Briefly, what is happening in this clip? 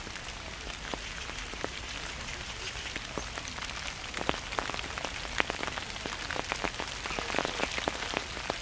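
Gentle rain falling steadily, with many separate drops ticking sharply on a nearby surface.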